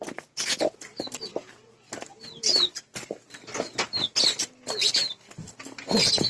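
Birds giving short high chirps, about half a dozen times, over irregular scuffing footsteps and clicks from the phone being carried.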